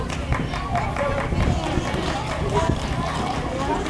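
Gloved punches and kicks landing on Thai pads as scattered sharp thumps, the loudest about three seconds in, under nearby talking.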